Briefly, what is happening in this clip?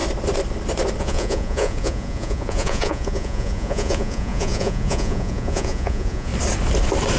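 Chalk on a chalkboard drawing a run of short hatching strokes along a set square, a scattering of brief scratches and taps.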